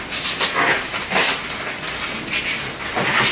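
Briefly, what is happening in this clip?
Paper pages of a small booklet rustling as gloved hands leaf through them, in several irregular rustles.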